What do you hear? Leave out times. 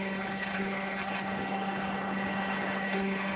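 Brushless electric motor and propeller of a foam RC model plane running at a steady cruise, heard from onboard: a constant buzzing drone that holds one pitch, with air noise underneath.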